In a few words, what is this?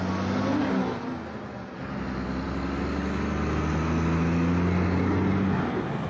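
vehicle engine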